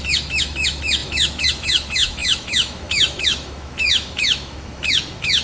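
Ring-necked parakeet giving a fast run of shrill screeching calls, each falling steeply in pitch, about four a second for three seconds, then a few more calls in pairs with short gaps.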